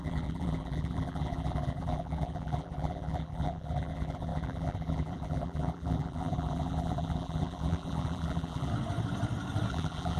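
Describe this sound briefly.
Chevrolet 5.3-litre LS V8 in a 1950 Chevrolet pickup starting: a click.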